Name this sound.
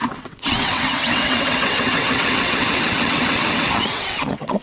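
ice auger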